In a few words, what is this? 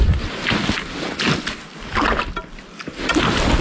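ice chisel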